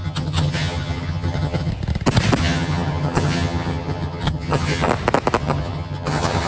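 Fireworks firing from ground launchers in quick succession: a steady run of deep launch thumps under a constant crackle and hiss, with sharp loud cracks about two and three seconds in and a quick cluster of them between five and six seconds.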